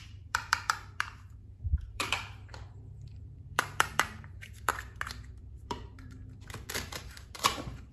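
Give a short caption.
Plastic toy kitchen pieces being handled: a plastic toy knife cutting apart toy fruit and vegetables, with light clicks, taps and short scrapes of plastic on a plastic cutting board and toy blender, coming in irregular clusters with pauses between.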